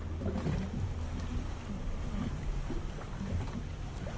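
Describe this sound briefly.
Sea water lapping and sloshing around a canoe in a rocky sea cave, with small splashes now and then.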